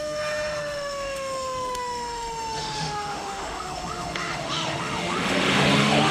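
Emergency vehicle sirens: one steady wail sliding slowly down in pitch, joined about a second in by a fast-warbling siren at about three cycles a second that grows louder toward the end, over a rising hiss.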